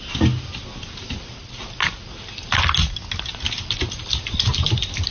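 Scattered clicks, taps and soft thuds as cooked chicken pieces are tipped from a glass bowl onto a banana leaf, with the loudest sharp knock about two and a half seconds in.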